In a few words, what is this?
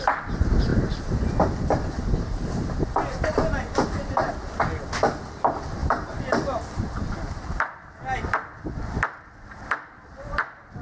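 wood knocks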